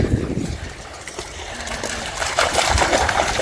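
Splashing as a dog wades through shallow water, starting about halfway through and going on in quick, uneven splashes.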